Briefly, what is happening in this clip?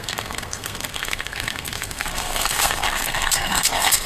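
A utensil stirring macaroni and cheese in a small metal pot, scraping and clicking against the pot.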